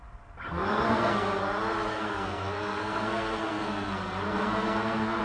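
The four electric motors and propellers of a FoxTech H-Wing VTOL spin up suddenly about half a second in for a vertical takeoff, then run as a loud, steady propeller drone whose pitch wavers slightly up and down as the craft climbs.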